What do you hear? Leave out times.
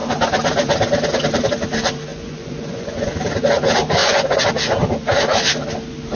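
Ballpoint pen scratching faintly on paper in rapid back-and-forth hatching strokes.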